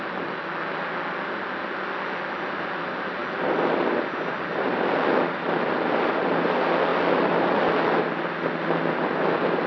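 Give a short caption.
DJI F550 hexacopter's six motors and propellers running in flight, heard from a camera on the frame: a steady rushing drone mixed with wind on the microphone. A low hum in it shifts up and down in pitch now and then as the throttle changes.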